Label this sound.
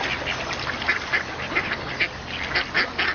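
duck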